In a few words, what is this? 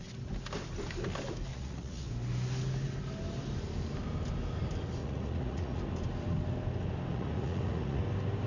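car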